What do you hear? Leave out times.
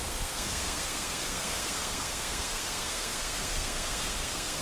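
Nungnung waterfall, a tall plunge waterfall in heavy flow, pouring into a rocky pool: a steady, even rush of falling water.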